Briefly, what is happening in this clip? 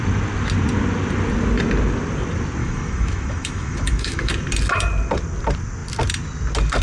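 24-inch Echo trials bike hopping and balancing on a wooden pallet.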